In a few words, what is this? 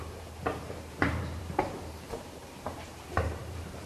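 footsteps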